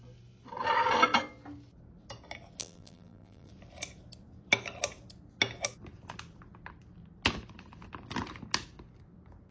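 A ceramic plate scraping loudly over the microwave's glass turntable as it is pulled out, about half a second in, then kitchen scissors snipping cooked chicken on the plate, their blades clicking and clinking against the china in a string of sharp, irregular clicks.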